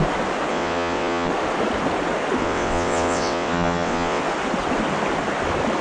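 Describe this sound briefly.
Creek water flowing with a steady rush.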